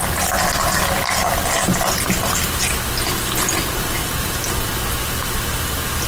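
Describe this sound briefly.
Water poured from a plastic measuring jug into a plastic beaker, faintly splashing and trickling.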